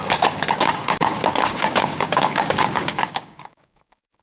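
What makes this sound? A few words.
horse hooves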